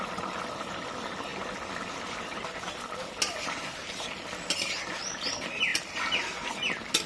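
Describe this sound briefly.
Egg curry simmering and sizzling in a metal kadai while a spatula stirs and scrapes it.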